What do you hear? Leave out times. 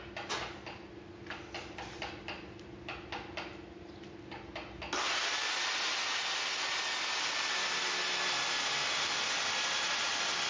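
A few light knocks.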